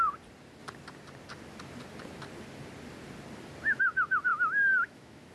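A person whistling to call dogs: a short run of warbling whistles right at the start and another about three and a half seconds in, with a few faint clicks between.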